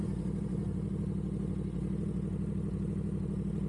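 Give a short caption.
2015 Yamaha R1's crossplane inline-four engine running as the bike is ridden.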